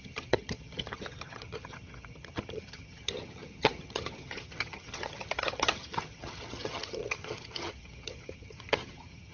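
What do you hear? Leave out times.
Rustling and crinkling with many scattered clicks: hands handling a plastic outdoor wireless unit and tying it with cord to a bamboo pole among leaves.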